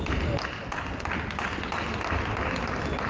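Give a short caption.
Scattered, irregular sharp taps and clicks echoing in a large hall.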